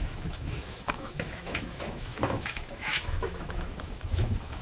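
Bullmastiff puppies scuffling about at play: scattered taps and clicks of paws on a wooden floor with soft low thumps, and one sharp click near the end.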